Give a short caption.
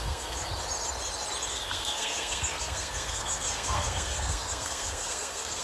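Nestling birds calling from the nest: many short, high-pitched chirps in dense runs.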